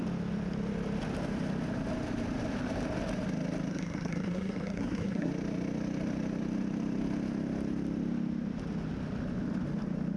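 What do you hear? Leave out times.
Briggs & Stratton LO206 four-stroke single-cylinder kart engine running at race pace on a lap.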